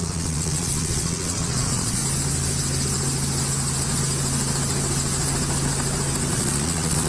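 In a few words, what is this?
helicopter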